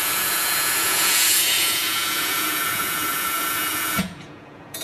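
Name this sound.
shrink-fit machine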